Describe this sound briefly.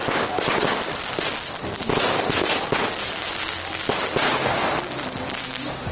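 Daytime fireworks going off in a rapid barrage.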